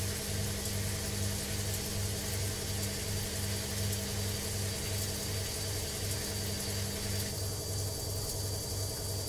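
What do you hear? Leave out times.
Washing machine running.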